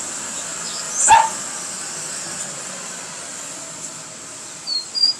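A caged rufous-collared sparrow (chingolo) gives two short, high chirps near the end. About one and a half seconds in there is one loud, short call with a quick downward sweep.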